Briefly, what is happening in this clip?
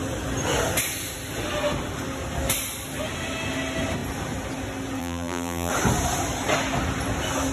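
Milacron Roboshot injection molding machines running.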